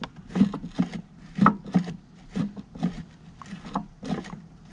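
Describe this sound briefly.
A dozen or so irregular knocks and clunks as the hydraulic pump on a Swinger 100 loader's transfer case is rocked by hand and the gear case shifts on its bolts. This is the play that the pump's weight causes, which lets the case slump.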